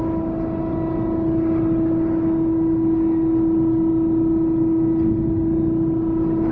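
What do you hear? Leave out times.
IMABE MP100 two-ram non-ferrous hydraulic baler and its steel-belt feed conveyor running: a steady machine hum with a strong, even whine. A few metallic clanks sound over it.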